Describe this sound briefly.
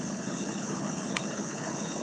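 Outdoor night ambience.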